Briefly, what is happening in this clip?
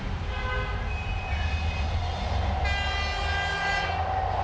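EP1M electric locomotive sounding its horn as it approaches with a passenger train.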